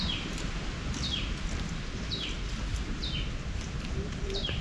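A bird repeating a short, high call that falls in pitch, about once a second, five times, over a faint low rumble.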